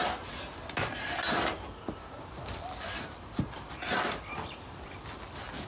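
Spade scooping and tipping loose potting substrate into a planting hole: a few short soft swishes of soil, with several sharp clicks of the blade.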